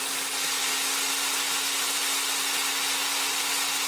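Single-serve personal blender running steadily at full speed, pureeing peeled orange segments into a smooth juice. A constant motor whine sits under the whirring of the blades.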